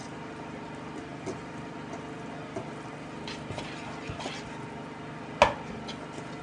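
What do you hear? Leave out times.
Wire whisk and bowls clinking and knocking now and then as cake batter is poured and whisked in a stainless steel bowl.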